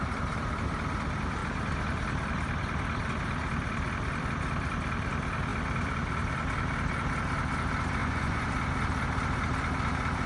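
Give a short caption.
Diesel engine of a Ford C-series fire truck idling steadily, with a low, even rumble.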